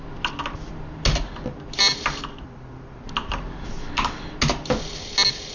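Computer keyboard keys pressed one at a time: about ten separate clicks at uneven intervals, with short pauses between them.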